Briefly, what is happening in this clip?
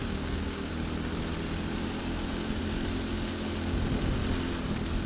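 Briggs & Stratton single-cylinder four-stroke kart engine running at racing speed on board, its note rising under throttle and dropping when it slows for corners, with a steady hiss of wind and road noise.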